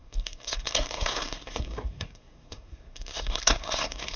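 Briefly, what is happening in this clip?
Foil packs of 2016 Panini Select football cards and the glossy cards inside being handled.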